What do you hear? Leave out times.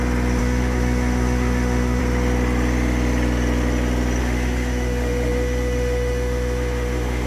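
Compact tractor engine running steadily while driving the hydraulics of a tractor-mounted tree spade.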